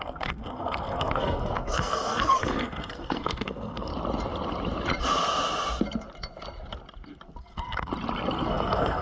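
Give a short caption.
A scuba diver breathing through a regulator underwater.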